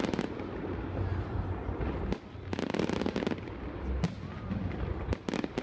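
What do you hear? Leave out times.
Aerial fireworks going off overhead.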